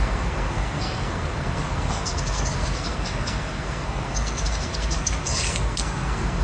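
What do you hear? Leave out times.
Purple sunbird calling.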